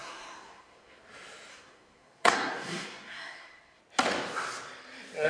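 Hands slapped down hard on a table top twice, about two and four seconds in, each with a short vocal exclamation. Near the end several male voices break into a loud, held vocal sound.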